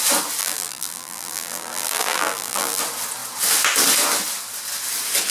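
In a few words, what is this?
bubble wrap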